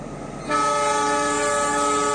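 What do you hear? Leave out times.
Diesel-electric locomotive-hauled passenger trains crossing a steel truss railway bridge: a loud rumble and rattle of wheels on the bridge.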